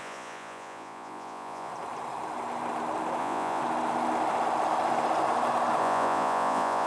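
Gauge One model Class 52 'Western' diesel locomotive running along the track with its coaches, a steady mechanical whirr with a low hum that grows louder as the train approaches.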